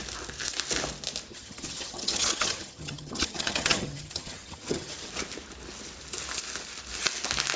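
Plastic bubble wrap crinkling and rustling in an irregular run of crackles as it is pulled and peeled off a cardboard box by hand.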